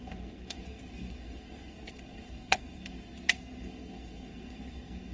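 Light clicks and taps of hand tools and small metal parts as the mounting brackets are swapped between car head units, with two sharper clicks about two and a half and three and a half seconds in, over a low steady hum.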